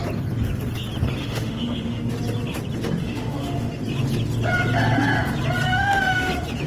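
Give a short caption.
A brood of two-week-old KUB chicks peeping and chirping in their brooder.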